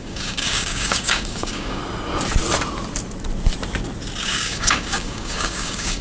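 Paper pages of a small instruction booklet being handled and turned: faint rustling, a brief paper swish about two seconds in, and a few soft ticks.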